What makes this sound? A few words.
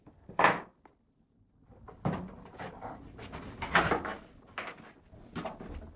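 cardboard box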